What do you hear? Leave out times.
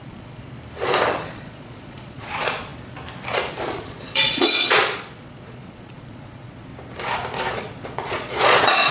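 A metal square and straightedge handled on plywood: several short scraping strokes.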